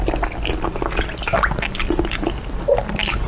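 A person eating noodles in broth, slurping and chewing with irregular short wet mouth sounds.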